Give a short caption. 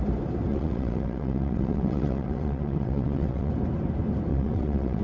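Car cabin noise while driving at highway speed: a steady low drone of tyres on the road and the engine, unchanging throughout.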